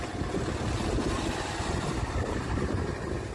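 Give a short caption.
Wind buffeting the microphone, with road traffic passing.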